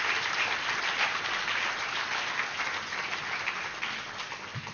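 An audience applauding, a dense patter of many hands clapping that slowly thins and dies away near the end.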